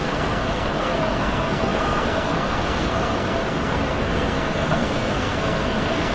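Steady jet-engine noise from a Lufthansa Airbus A350-900's Rolls-Royce Trent XWB engines as the airliner rolls along the runway. A faint, broken beeping tone sits in the noise during the first half.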